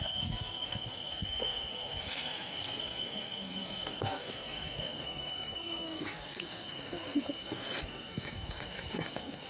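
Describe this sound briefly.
Steady, high-pitched chorus of rainforest insects, several constant tones held without a break, with scattered sharp clicks and snaps.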